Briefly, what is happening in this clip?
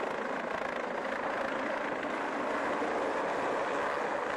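Light helicopter hovering low overhead, its engine and rotor noise loud and steady.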